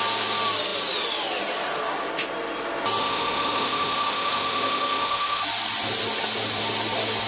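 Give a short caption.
CNC milling machine's spindle and end mill cutting aluminium, a steady machining noise with a high whine.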